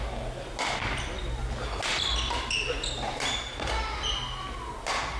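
Sharp badminton racket-on-shuttlecock hits, about seven of them, irregularly spaced and ringing on in the hall, mixed with short high squeaks of court shoes on the sports floor.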